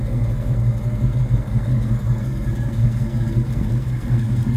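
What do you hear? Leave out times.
1967 Ford Mustang GT's 390 cubic-inch S-code big-block V8 running at a steady idle through its dual exhaust, a low, even engine note.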